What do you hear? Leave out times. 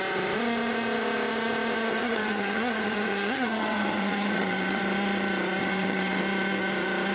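HPI Savage radio-controlled monster truck's nitro glow-fuel engine idling steadily.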